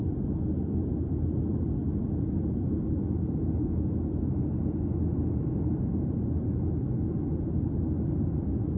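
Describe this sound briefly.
Steady in-flight cabin noise of a Boeing 737 airliner: an even, low rumble of engines and rushing air heard from inside the cabin.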